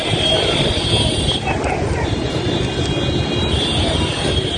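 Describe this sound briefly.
Street noise on an outdoor phone recording.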